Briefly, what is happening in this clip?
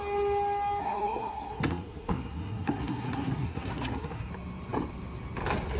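Rear-loading garbage truck working: its engine and hydraulic packer whine up and down through a compaction cycle, with clanks of metal throughout.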